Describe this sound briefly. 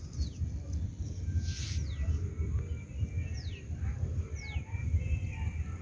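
Outdoor field ambience: many short, falling bird chirps over a steady low rumble, with a few brief rustles now and then.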